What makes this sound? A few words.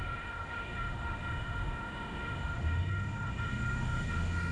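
crossing bell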